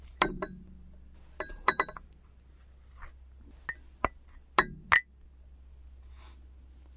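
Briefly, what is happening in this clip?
A wooden spoon scraping and clinking against ceramic dishes as rice is scraped out of a dish into a small bowl: scattered short clinks and scrapes, a quieter stretch.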